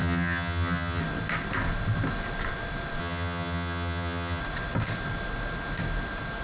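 Scattered light clicks and soft handling noise of small plastic parts as tank treads are worked around the wheels of a small tracked robot chassis kit. The sharpest click comes about four and a half seconds in.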